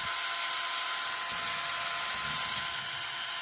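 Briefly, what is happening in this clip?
KingPower X2002 16.8 V cordless drill running with no load.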